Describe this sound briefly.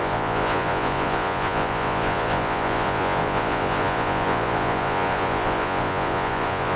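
Car cabin noise picked up by a dashcam: a steady low engine hum under loud, constant road noise.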